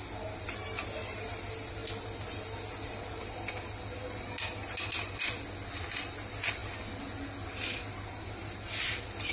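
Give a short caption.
Steel mixer-grinder jar knocked and tapped against the rim of a steel kadhai to shake out ground coriander: a scattered series of sharp metallic clinks and knocks.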